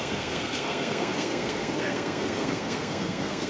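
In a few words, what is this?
electric train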